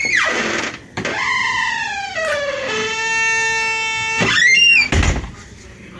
Door close Dave (1)
A door closing that needs its hinges oiled
close, creak, door, squeak